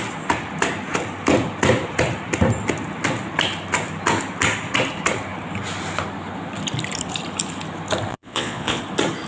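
A hand squelching and slapping a thin, wet flour-and-water dough for regag bread in a plastic bowl, a regular wet slap about three times a second, easing off briefly near the end.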